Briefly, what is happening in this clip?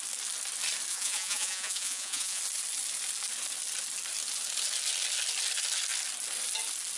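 Rice sizzling in a hot steel wok, a steady frying hiss.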